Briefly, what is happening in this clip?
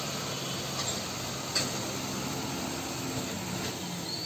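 Heavy diesel truck engine running as a tow truck pulls a double-decker bus slowly past, with street traffic and a few sharp clicks.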